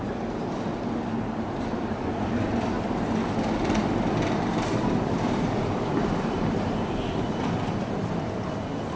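A red city bus passing close by on a cobbled street, its rumble building to a peak in the middle and fading toward the end.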